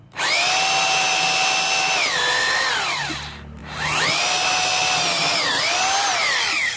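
Electric drill running in two bursts of about three seconds each, with a short pause between them. Each burst is a high motor whine that holds steady and then drops in pitch as the drill slows under load in the wood.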